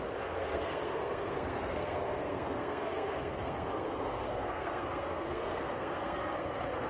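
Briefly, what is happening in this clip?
Jet engines of two fighter jets at takeoff power during a takeoff roll: a steady, even jet noise that holds at one level.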